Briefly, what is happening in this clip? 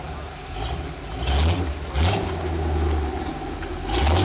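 Rock buggy's engine revved hard in repeated bursts, its pitch rising and falling again and again as the buggy climbs a steep rock ledge.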